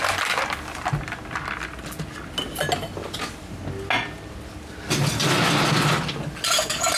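Ice and metal clinking and rattling in stainless steel cocktail shaker tins while a drink is mixed and passed between the tins. A dense clatter at the start, a quieter stretch with a few single clinks and a short ringing tap, then loud ice rattling again near the end.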